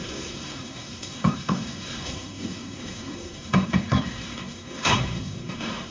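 Cookware being handled on a stovetop: several sharp knocks and clinks of a pot, jug and utensils, the loudest a ringing clink about four and a half seconds in, over light sizzling from the pot.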